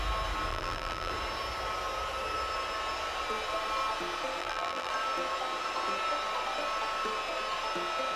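Electric rotary polisher running steadily, a continuous motor whine with a hiss, its pad buffing scratches out of car window glass with a cerium oxide and water slurry.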